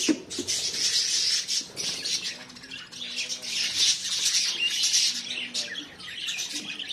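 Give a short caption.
A colony of budgerigars chattering: many birds calling at once in a continuous, rapid, high-pitched warble with scattered squawks.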